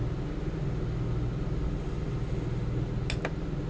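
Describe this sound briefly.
Steady hum of the RV's Onan 5500 W generator and air conditioner running.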